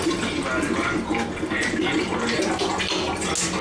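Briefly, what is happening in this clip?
Water glugging out of an upturned plastic water bottle into a metal stovetop kettle, an uneven bubbling pour that runs on steadily.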